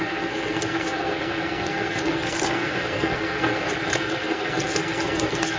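Steady kitchen background hum and hiss with a constant low tone, like an appliance or fan running, and faint scattered ticks.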